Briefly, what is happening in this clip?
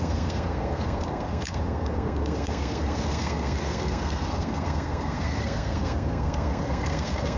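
A small motor running with a steady low rumble and a faint, even whine.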